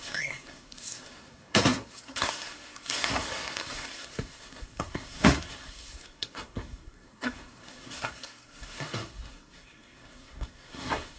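Bags and pieces of demolition debris being thrown and set down in the bed of a kei truck: irregular thuds and knocks with rustling of the sacks and footsteps between them. The two heaviest thumps come about one and a half and five seconds in.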